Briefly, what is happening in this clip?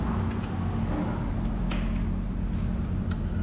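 Steady low background hum and rumble with scattered light clinks of a metal spoon against a ceramic bowl.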